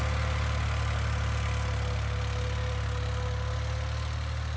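Farm tractor engine running steadily as it pulls a shaft-driven fertilizer spreader, a constant low drone with a faint steady whine on top.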